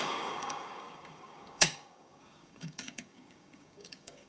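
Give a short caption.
A 2-in-1 lever pick working a 7-lever lock.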